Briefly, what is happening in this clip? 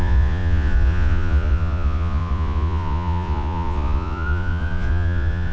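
An emergency vehicle's siren in a slow wail.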